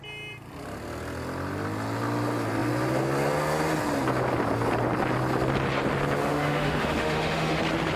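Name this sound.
motorcycle engine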